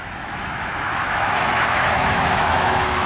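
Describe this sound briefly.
Passing vehicles.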